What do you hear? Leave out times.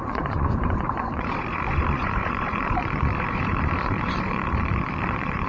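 Steady wind and road noise from riding a bicycle.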